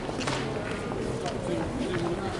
Yoyogikamizonochō, Shibuya-ku, Tōkyō-to, Japonia - Meiji Jingu
Meiji Jingu during the last day of the year. Recorded with Zoom H2n